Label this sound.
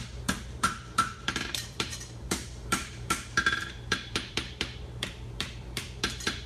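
hammer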